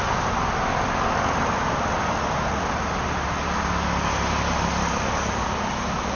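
Steady roadside traffic noise: cars and engines running past on a busy road, with a continuous low engine hum.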